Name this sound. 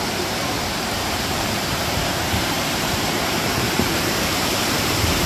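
creek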